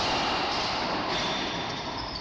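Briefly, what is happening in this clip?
Racquetball rally.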